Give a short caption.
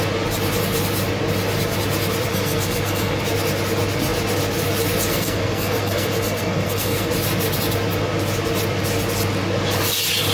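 Fingertips rubbing soft pastel powder into drawing paper in quick, repeated strokes, a faint dry scratchy rubbing.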